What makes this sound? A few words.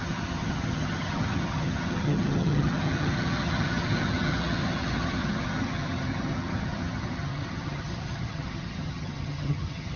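train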